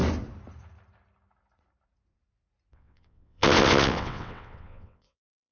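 Two bursts of automatic fire from a 30 mm AGS automatic grenade launcher. The first comes right at the start and dies away over about a second; the second, longer and just as loud, starts a little before three and a half seconds in and stops about a second and a half later.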